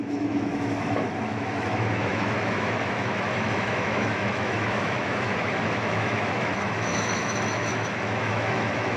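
Metal lathe starting with a clunk and spinning up, then running steadily while a tool bit cuts a step into the face of a Tullu water-pump housing held in the chuck. A brief high squeal from the cut comes about seven seconds in. The cut lowers the ring so the impeller runs closer, to restore the pump's lost pressure.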